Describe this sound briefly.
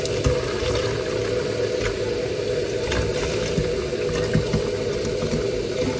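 Tap water running from a kitchen faucet in a steady stream into the neck of a plastic bottle, filling it.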